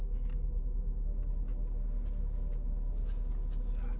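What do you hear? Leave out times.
A loud, steady, deep rumbling drone from an ominous ambient soundtrack bed, with faint held tones above it. Scattered faint clicks sit over the drone.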